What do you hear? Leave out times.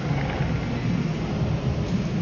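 A loaded barbell with rubber bumper plates set down on a rubber gym floor.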